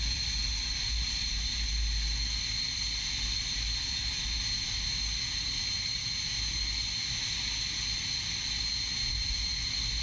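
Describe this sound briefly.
SEPECAT Jaguar's Rolls-Royce Turbomeca Adour turbofan engines running steadily at ground idle: a constant high turbine whine over a low rumble.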